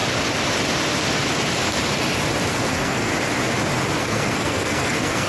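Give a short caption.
Steady rain-like rush of water.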